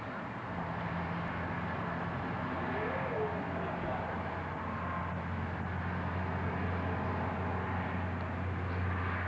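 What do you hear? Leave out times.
Traffic on the streets below.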